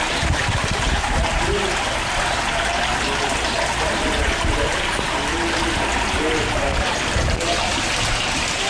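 Steady hiss of muddy rainwater runoff streaming across bare dirt ground after heavy rain. A few dull low thumps come about half a second in and again near the end.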